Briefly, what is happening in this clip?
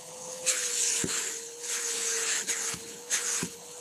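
Numatic Henry cylinder vacuum cleaner running, its motor tone wavering slightly as the hose nozzle is worked over carpet, with frequent clicks and bursts of rushing air.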